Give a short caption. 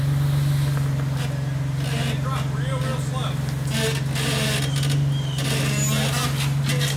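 Jeep Wrangler's engine running low and steady as it crawls over rock.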